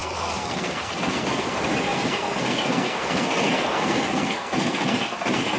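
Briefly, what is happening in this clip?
Indian Railways Shatabdi Express hauled by a WAP-4 electric locomotive, sounding two short horn blasts as it approaches.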